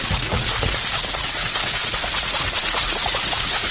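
Several sealed cups of boba milk tea being shaken hard at once, the drink and tapioca pearls sloshing inside in a steady, continuous rustle.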